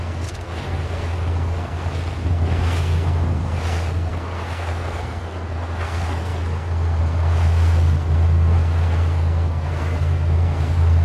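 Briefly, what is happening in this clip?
Motorboat engine running at low cruising speed with a steady low drone, water washing against the hull, and wind gusting over the microphone.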